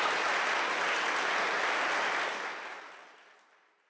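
Audience applauding, holding steady and then fading away over the last second and a half.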